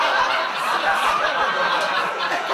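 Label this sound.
crowd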